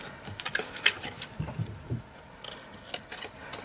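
Scissors snipping cardstock: a scattering of short, sharp snips and clicks.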